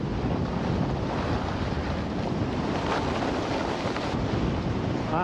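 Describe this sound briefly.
Wind rushing over the microphone together with the hiss and scrape of skis sliding over groomed, tracked snow during a downhill run.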